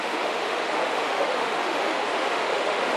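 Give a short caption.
Steady flowing of a small river's current over rocks.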